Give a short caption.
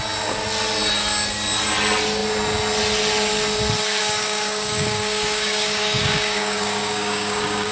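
Radio-controlled model helicopter flying overhead: a steady rotor and motor whine whose pitch shifts as it manoeuvres.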